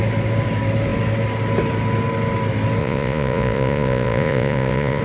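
Claas Arion 440 tractor's diesel engine running steadily under load while ploughing, heard from inside the cab: an even low drone with a constant whine over it.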